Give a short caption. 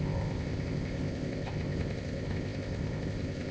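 JCB 3DX backhoe loader's diesel engine running steadily while the backhoe digs.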